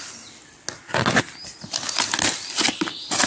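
Cardboard box being slit open with a small knife and its flaps worked apart: a series of short scrapes, rustles and tearing of cardboard and tape, the sharpest a little past the middle.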